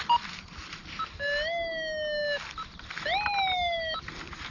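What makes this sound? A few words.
metal detector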